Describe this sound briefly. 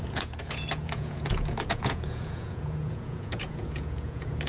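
A bunch of keys jangling and clicking in three short bursts as a key is worked into a door lock, over a steady low hum.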